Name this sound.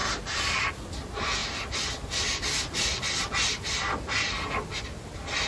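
marker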